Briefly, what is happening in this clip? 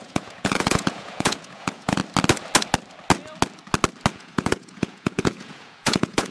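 Rifle fire on a firing range: many sharp shots at irregular intervals, some single and some in quick clusters, differing in loudness as several rifles fire at once, including an HK G36 5.56 mm assault rifle close by.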